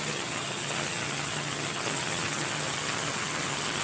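Steady rain falling on dense garden foliage, an even hiss with no breaks.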